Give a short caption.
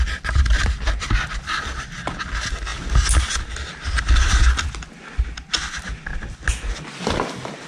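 Heavy panting breath and the scraping and rustling of a person crawling over rock rubble, with scattered knocks and clicks of hands and gear on stone.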